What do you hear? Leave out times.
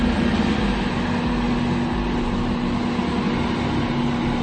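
Hyundai i20 hatchback's engine running as the car moves slowly past close by: a steady hum over an even noise.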